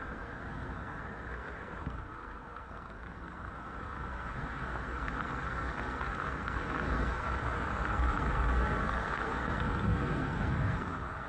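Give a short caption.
Wind buffeting the microphone of a skydiver flying under an open parachute canopy, a steady rushing with low rumble that swells and eases several times.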